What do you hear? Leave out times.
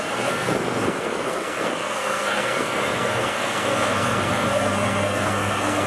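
Caterpillar motor grader's diesel engine running steadily while it ploughs snow, with a dense hiss of blade and snow.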